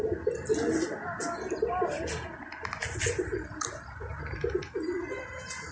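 Domestic pigeons cooing, a run of short rising-and-falling coos repeated one after another, strongest in the first couple of seconds.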